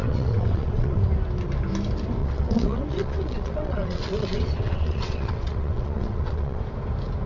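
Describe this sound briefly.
Electric commuter train heard from inside the carriage.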